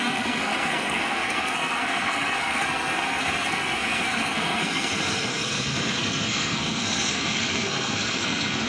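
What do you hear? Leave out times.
Passenger train coaches passing at speed.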